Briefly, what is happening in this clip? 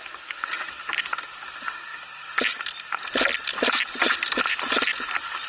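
KTM off-road motorcycle engine running at a low idle.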